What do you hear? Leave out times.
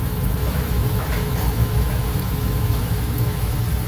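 Breadcrumbed fish fillets sizzling in hot oil in a frying pan, over a steady low rumble.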